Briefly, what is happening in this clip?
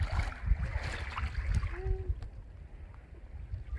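Wind rumbling on the microphone.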